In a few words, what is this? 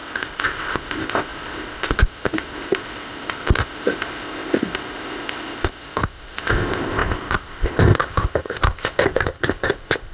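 fishing reel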